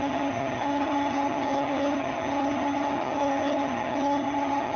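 Kearns horizontal boring and facing machine cutting, its facing-head tool turning down the outside diameter of a stator housing with a ringing chatter that swells and fades in a regular beat a little faster than once a second. The chatter comes from the boring bar working close to its limit.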